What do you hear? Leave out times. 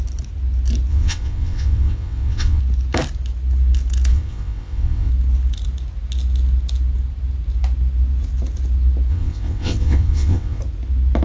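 Plastic opening picks and nylon spudgers clicking and scraping along the glued screen edge of an iPhone 13 as the display is pried up from the frame. Irregular small clicks and scratches.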